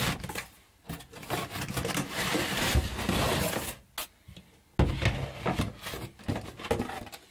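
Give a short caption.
Cardboard packaging being handled and a hard plastic tool case slid out of it: irregular rubbing and scraping of cardboard against plastic, with scattered knocks and clicks.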